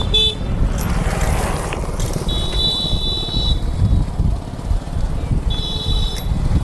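Wind buffets the microphone of a handlebar-mounted camera on a moving bicycle, with road rumble underneath. Vehicle horns beep three times: a quick double beep at the start, a steady honk of about a second roughly two and a half seconds in, and a shorter one near the end.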